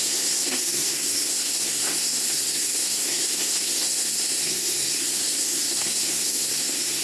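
Kitchen faucet running steadily, the water stream splashing into the sink and onto a wet cat's fur, then dying away near the end as the water is shut off, which the owner credits to the cat.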